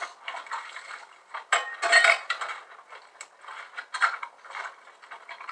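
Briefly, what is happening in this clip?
Close-up eating and table noises: irregular crunches, clicks and taps with quiet gaps between, a handful of them louder than the rest.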